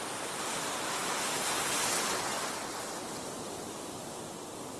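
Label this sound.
ocean waves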